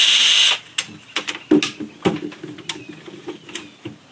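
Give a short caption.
Cordless drill-driver spinning steadily as it backs small screws out of a car CD player's steel case.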